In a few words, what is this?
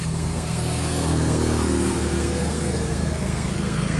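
vehicle engine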